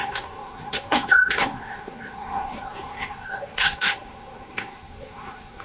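Several sharp clicks and clinks, mostly in quick pairs: a pair just after the start, another about half a second in, and another about three and a half seconds in.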